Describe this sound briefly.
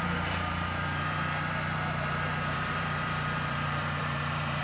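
Wright Stander stand-on mower's engine running steadily as the mower drives across the lawn with its blades disengaged.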